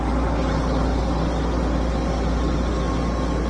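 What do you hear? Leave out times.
Diesel engine of a tandem-axle silage dump truck running steadily, with a constant low rumble, while its hydraulic hoist tips the box up to unload chopped sorghum silage.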